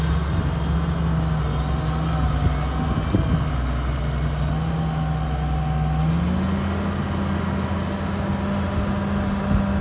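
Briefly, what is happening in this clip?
John Deere 270C LC excavator's diesel engine running steadily under hydraulic load, with sharp cracks and splintering of old barn timber.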